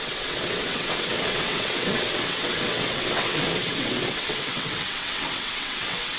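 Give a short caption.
Steady hiss of air from the stabled train.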